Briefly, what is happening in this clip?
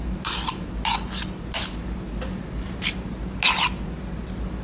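Metal spoon scraping and tapping against a stainless steel measuring cup and a plastic yogurt tub as thick Greek yogurt is scooped, a scatter of short clicks and a few longer scrapes.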